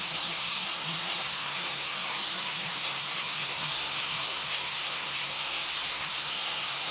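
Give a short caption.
Steady rain falling: an even hiss with scattered sharper drop ticks.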